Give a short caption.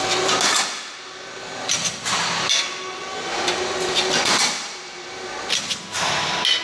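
A roll forming line for C-profiles running with a steady machine hum.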